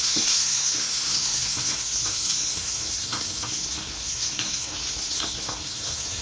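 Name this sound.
frying butter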